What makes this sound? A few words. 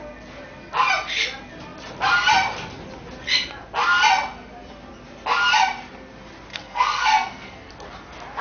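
goose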